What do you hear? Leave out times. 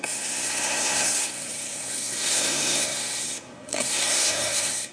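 AC TIG welding arc on an aluminum bicycle frame, a steady electric buzz with a hiss. The arc cuts off and restarts about half a dozen times.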